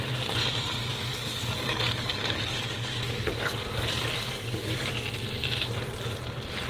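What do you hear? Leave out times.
Pasta and oyster sauce sizzling in a frying pan while being stirred and tossed, with small scrapes and clicks of the utensil against the pan over a low steady hum.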